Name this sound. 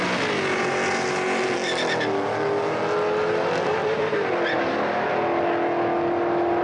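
race car engine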